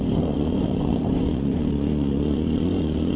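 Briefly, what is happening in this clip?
Motorcycle engine running steadily while riding.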